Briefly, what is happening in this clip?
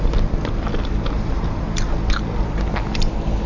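Close-miked biting and chewing of fried fish and a steamed bun, with irregular sharp crunches all through.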